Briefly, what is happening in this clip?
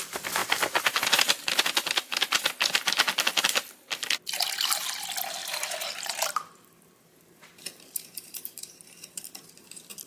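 Pickle brine stirred briskly with a silicone spatula in a glass bowl.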